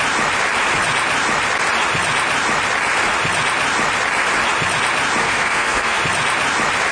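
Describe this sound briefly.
Theatre audience applauding.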